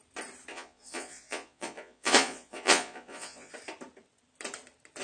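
Spatula scraping and knocking against a steel pot while thick rice-flour dough is mixed, in irregular strokes about twice a second.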